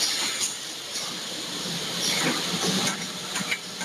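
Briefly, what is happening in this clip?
High-speed automatic cling film rewinding machine running: a steady hissing mechanical whir with frequent clicks and knocks through it.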